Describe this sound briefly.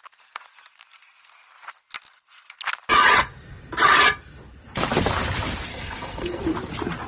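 Bricklaying trowel scraping and tapping wet mortar and perforated clay bricks: scattered light scrapes and clicks.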